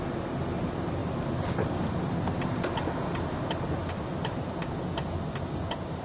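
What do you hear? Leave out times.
Car driving through town, heard from inside the cabin: steady engine and road rumble.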